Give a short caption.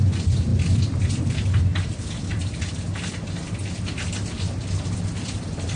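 Steady rain falling.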